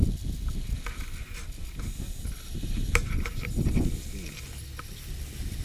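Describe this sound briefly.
Wind buffeting an action camera's microphone.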